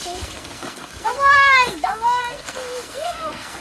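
A young child's high-pitched, wordless call lasting under a second, starting about a second in, with its pitch rising and then falling, followed by a few shorter, softer vocal sounds.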